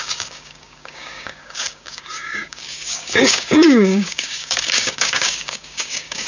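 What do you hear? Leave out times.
Paper being folded and creased by hand: repeated rustling and crinkling strokes as a square of scrapbook paper is folded corner to corner and the creases are pressed flat.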